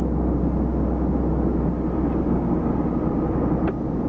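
Diesel engine of a Renault Magnum tractor unit running steadily, heard from inside the cab as a low, continuous hum, with a single click about three and a half seconds in.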